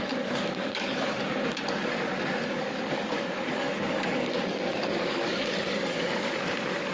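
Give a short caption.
Chicken wings deep-frying in a pot of hot oil over a propane burner: the oil bubbling and crackling steadily over the burner's constant roar.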